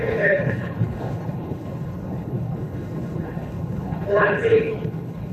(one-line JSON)
{"title": "vienna, Rathausplatz, U Bahn Station Ansagen - wien, rathausplatz, u bahn station ansagen", "date": "2008-05-20 23:25:00", "description": "cityscapes, recorded summer 2007, nearfield stereo recordings\ninternational city scapes - social ambiences and topographic field recordings", "latitude": "48.21", "longitude": "16.36", "altitude": "197", "timezone": "Europe/Berlin"}